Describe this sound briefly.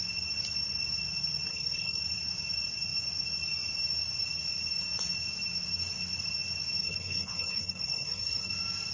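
Steady, high-pitched insect drone, two unbroken tones held without change, over a low background rumble.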